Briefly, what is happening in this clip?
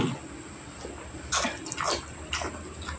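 Slurping and chewing instant noodles in soup broth, with scattered light clicks of a plastic spoon against a plastic tray.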